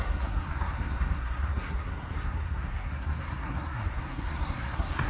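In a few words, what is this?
wind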